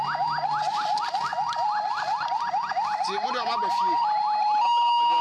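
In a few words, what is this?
siren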